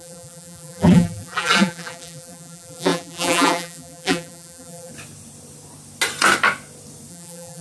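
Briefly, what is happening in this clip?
Serrated bread knife cutting an onion on a tray.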